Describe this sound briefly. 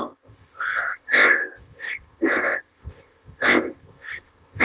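A person breathing hard from exercise.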